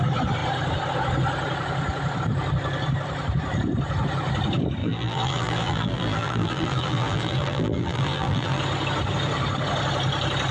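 John Deere tractor's diesel engine running steadily under load as it pulls a two-bottom mouldboard plough through the soil.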